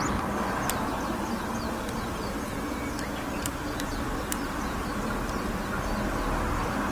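Outdoor ambience: a steady low background hiss with many faint, short, high chirps of small birds in the distance, and a few sharp clicks.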